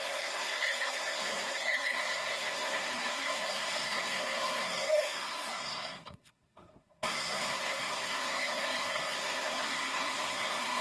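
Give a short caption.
Band saw running with a steady whine, its blade cutting through a steel knife blank. The sound cuts off and restarts abruptly several times.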